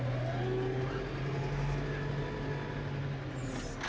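New Holland T5.95 tractor's four-cylinder diesel engine running under load, heard from inside the cab, with a whine rising in pitch in the first second or so. A single sharp click about four seconds in.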